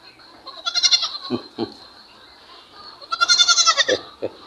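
A young goat kid bleating twice, high and quavering, the second bleat louder than the first.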